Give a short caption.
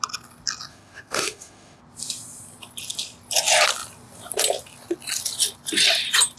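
A resin-bonded sand casting mold being worked open by hand: gritty crunching and scraping of the sand, with several sharp knocks.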